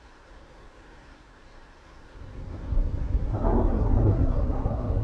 Luttons, UK - thunderstorm ... moving away ...
thunderstorm ... moving away ... xlr sass to zoom h5 ... background noise ...